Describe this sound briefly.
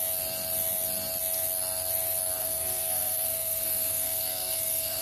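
Dr. Pen M8 electric microneedling pen running with a steady, even buzz while its needle cartridge is worked against the skin of the face.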